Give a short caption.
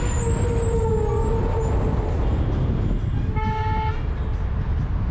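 Steady wind and road noise of a vehicle driving downhill on a wet mountain road.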